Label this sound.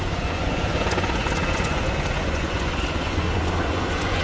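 helicopter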